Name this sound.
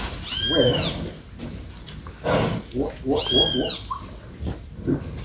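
cow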